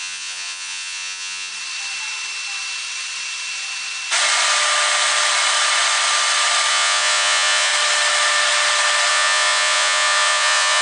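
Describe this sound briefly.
Router spindle of a Leehyun Multiwood Machine running with a steady high whine.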